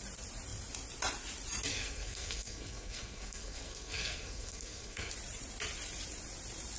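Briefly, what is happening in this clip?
Sesame-coated potato rolls deep-frying in hot oil in a kadhai: a steady sizzle with scattered sharp crackles, as a metal slotted spoon stirs them through the oil.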